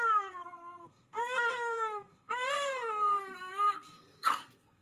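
Infant crying: three long wails of about a second each, then short gasping sobs near the end. The baby cries while being spoon-fed medicine.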